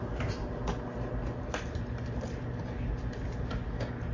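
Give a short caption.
Belgian Malinois gnawing on a hard chew bone: irregular sharp clicks and cracks of teeth on bone, about ten in all, spaced unevenly over a faint low hum.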